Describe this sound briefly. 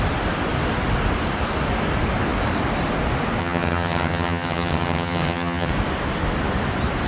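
Steady rushing of moving water, an even, unbroken noise at a constant level.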